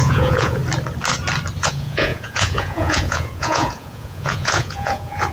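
A 3x3 Rubik's-type speedcube being scrambled by hand: faint, irregular plastic clicks as its layers are turned, a few per second.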